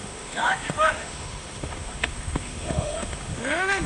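Distant shouted calls from cricket players on the field: two short calls about half a second and a second in, then more shouting starting near the end. A single sharp knock about two seconds in.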